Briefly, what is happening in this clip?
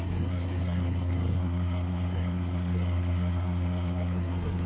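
A narrowboat's diesel engine running steadily while under way.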